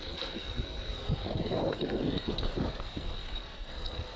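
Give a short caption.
Cyclocross bike coasting over sandy dirt: tyre rumble and rattle of the bike, with wind on the microphone.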